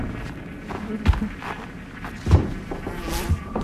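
Bees buzzing, a steady low hum from the film's soundtrack, with a few soft, brief knocks in it.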